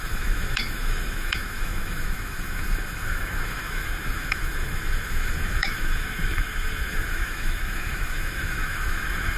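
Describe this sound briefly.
Mountain bike rolling along a paved path: steady muffled tyre and ride noise with a few sharp rattling clicks.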